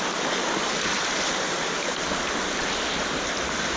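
Steady rush of whitewater from a rocky mountain river's rapids, heard from a kayak on the water.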